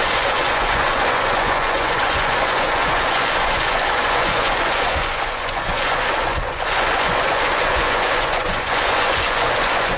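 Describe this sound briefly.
Steady rushing noise of heavy rain and wind beating on a vehicle's windshield and body, heard from inside the vehicle.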